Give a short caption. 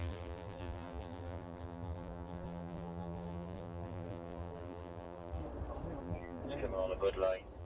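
A gundog whistle blown in three steady, high-pitched blasts, the handler's whistle commands to a Labrador retriever hunting out in the field.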